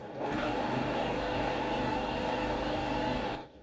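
Brother PQ1500SL high-speed straight-stitch sewing machine run flat out on fabric. Its motor and needle mechanism speed up over about half a second into a loud, steady high-speed whir, then stop sharply near the end.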